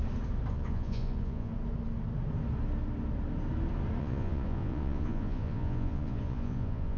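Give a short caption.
Inside a city bus at the back seat: a steady low engine and road rumble, with the engine's note rising and falling as the bus speeds up and slows.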